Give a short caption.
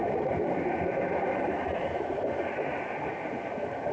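Underwater sound of scuba diving.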